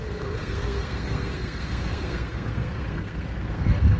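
Steady low rumble of road traffic, with a faint wavering engine whine in the first half.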